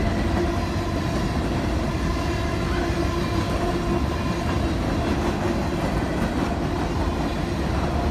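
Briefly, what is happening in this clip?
Freight train's covered hopper and tank cars rolling past close by: a steady loud rumble of steel wheels on rail, with a thin steady ringing tone held over it.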